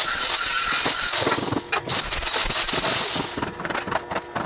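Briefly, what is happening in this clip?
Metal fabrication work on a tubular steel railing: scattered knocks and clatter of metal being handled.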